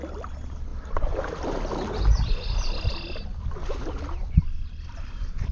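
Stream water splashing and sloshing, with a few dull knocks.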